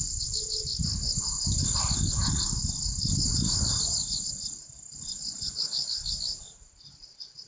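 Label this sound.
insects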